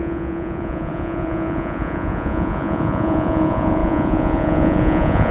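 An engine droning with a steady pitched hum over a rush of noise, growing slowly louder.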